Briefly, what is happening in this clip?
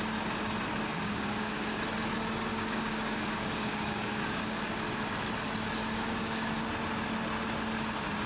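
Engine of the machine working the hydraulic crane and clamshell grab running steadily, a constant hum with no revving.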